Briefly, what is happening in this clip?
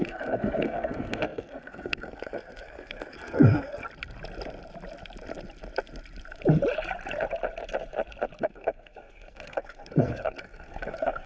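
Underwater sound picked up by a submerged camera.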